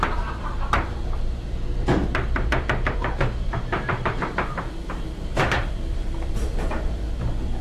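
Kitchen knife chopping rapidly on a cutting board, about five strokes half a second in two quick runs, with a few heavier single knocks of the blade on the board, over a steady low hum.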